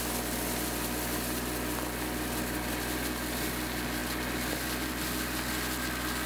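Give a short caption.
RK 24 subcompact tractor's diesel engine running steadily under load.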